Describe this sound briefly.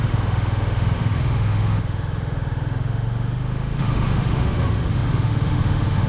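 A small motorcycle engine running with a steady low note, rising and falling in two brief revs.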